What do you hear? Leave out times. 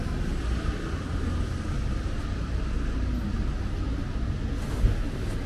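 Street traffic rumbling steadily.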